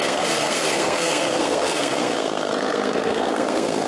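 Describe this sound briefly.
Two-stroke gas chainsaws running and cutting tree limbs, their engine pitch repeatedly rising and falling as the throttle is opened and the chain bites into the wood.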